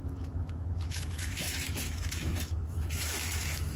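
Small plastic bags of diamond-painting drills being handled: crinkling plastic with light clicks, over a steady low hum.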